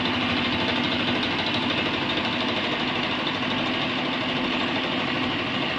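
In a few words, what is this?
milling machine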